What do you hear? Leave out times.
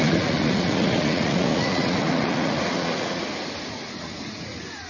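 Ocean surf: a wave breaking and washing up the beach as a rush of foaming water.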